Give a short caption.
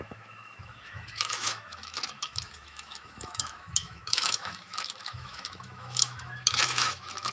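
A metal ladle stirring snails in their shells and fern greens in a metal wok of coconut milk.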